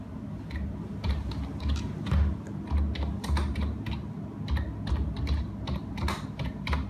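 Typing on a laptop keyboard: an irregular run of key clicks as a word is entered letter by letter, with a couple of harder keystrokes standing out.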